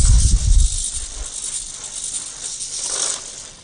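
Hobby servo motors in a 3D-printed quadruped robot's leg buzzing and whirring as the leg is waved up and down, loudest in the first second. The buzz stops shortly before the end.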